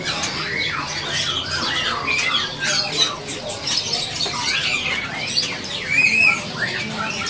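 Many caged songbirds calling at once: a dense chorus of short, overlapping chirps and calls, many of them rising and falling in pitch.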